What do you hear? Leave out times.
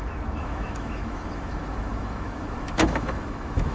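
Steady low background rumble.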